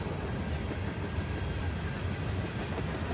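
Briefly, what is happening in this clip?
Freight cars of a long mixed train, covered hoppers and tank cars, rolling past on steel wheels, giving a steady, unbroken noise of wheels on rail.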